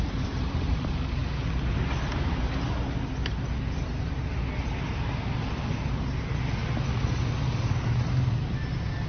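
MAN TGS 26.320 rear-loader garbage truck's diesel engine idling, a steady low rumble.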